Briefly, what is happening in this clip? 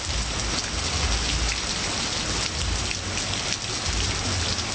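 Steady rain falling on grass, leaves and pavement, a dense even hiss with an uneven low rumble underneath.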